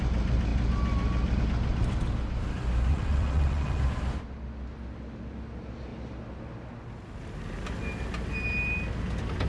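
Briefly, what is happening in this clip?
Car driving fast over asphalt.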